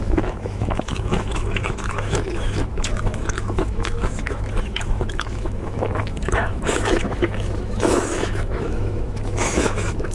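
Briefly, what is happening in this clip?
Close-miked eating: a person biting and chewing roasted meat with wet, smacking mouth sounds and crunchy crackles, and the crust tearing under the hands. A steady low hum runs underneath.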